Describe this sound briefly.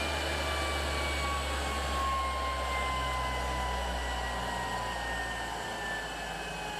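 DC treadmill motor with a flywheel, run from a speed controller.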